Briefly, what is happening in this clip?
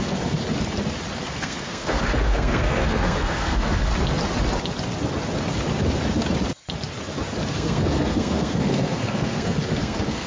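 Rain-and-thunder ambience track.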